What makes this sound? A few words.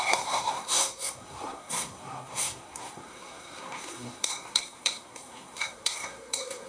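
chopsticks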